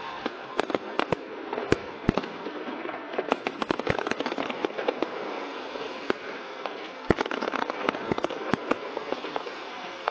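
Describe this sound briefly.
Aerial fireworks display.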